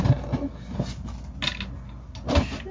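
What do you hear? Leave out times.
Wooden shelf panels knocking and scraping together as one panel is slid into the slots of another.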